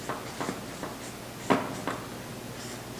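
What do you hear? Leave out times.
Marker pen writing on a flip-chart pad: a faint run of short strokes.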